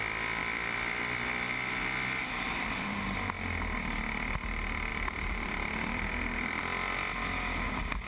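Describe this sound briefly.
Racing go-kart engine heard from on board at full race pace, its pitch climbing on the straights and dropping back into the corners over and over.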